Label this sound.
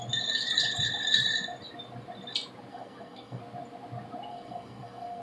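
drinking straw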